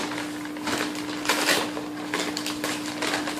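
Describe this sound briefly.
Shiny silver gift wrap being torn and crinkled by hand: irregular bursts of ripping and crackling, over a steady low hum.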